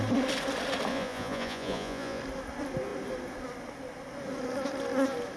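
A flying insect buzzing: a faint, steady drone that holds one pitch.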